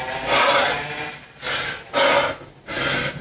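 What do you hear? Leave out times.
Hard, rhythmic breathing of a man snatching a 32 kg kettlebell.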